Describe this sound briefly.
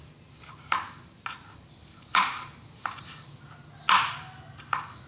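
A kitchen knife chopping tomatoes on a plastic cutting board.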